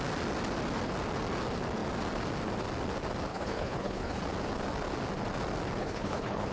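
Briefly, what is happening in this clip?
2021 Suzuki Hayabusa's 1340 cc inline-four with a Racefit exhaust, heard from the rider's seat, accelerating hard with its pitch rising steadily.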